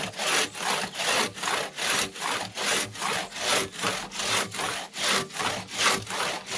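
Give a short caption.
Long coarse-toothed handsaw crosscutting a peeled log by hand.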